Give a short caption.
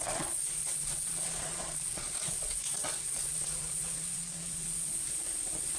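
Thin origami paper rustling and crinkling in scattered short clicks and scrapes as it is folded and creased flat by hand, over a faint steady hum.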